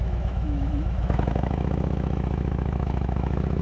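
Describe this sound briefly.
Harley-Davidson Road King's V-twin engine running under way at road speed.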